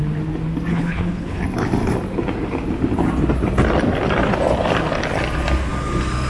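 Hard rolling-suitcase wheels rattling over paving stones as the suitcase is pulled close past, loudest about four and a half seconds in, over a steady low hum of street traffic.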